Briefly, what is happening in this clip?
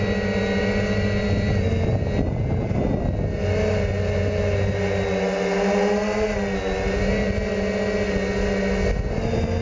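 DJI F450 quadcopter's electric motors and propellers whining, heard from the onboard camera, over a low rumble. Several pitches rise and fall together as the throttle changes.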